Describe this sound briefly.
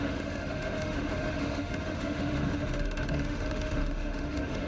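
Garden tractor engine running steadily at low speed, heard close up.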